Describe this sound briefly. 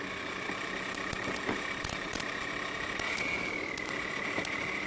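The Axial SCX10 Deadbolt RC crawler's electric motor and drivetrain whine steadily as it drives, picked up by its onboard microphone.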